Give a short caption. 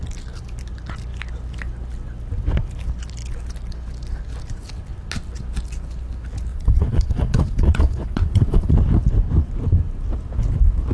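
A small dog chewing a dried pig ear close to the microphone: sharp crunches and clicks of teeth on the tough chew.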